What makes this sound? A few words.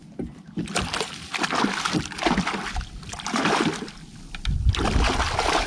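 water splashing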